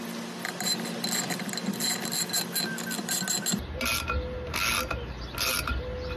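Ratchet socket wrench clicking as it runs a nut down a bolt onto a washer: a quick run of small clicks, then a few louder rasping strokes in the second half.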